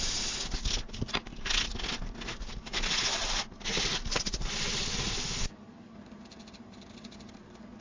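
Machined aluminum dog tag rubbed by hand back and forth on 400-grit sandpaper, a gritty scratching in repeated strokes, to take the machining swirl marks off its face. The sanding cuts off suddenly about two-thirds of the way through.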